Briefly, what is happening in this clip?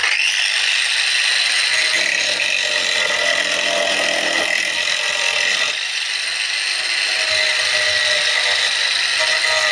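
Electric angle grinder starting up.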